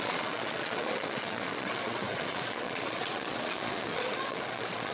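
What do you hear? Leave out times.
Swimmers splashing through a swimming pool, kicking and stroking.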